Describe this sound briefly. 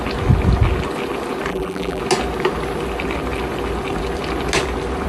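Chicken tinola broth boiling in a pan, a steady bubbling over a steady hum. A metal spoon stirring the cabbage and chicken gives a few sharp clicks against the pan.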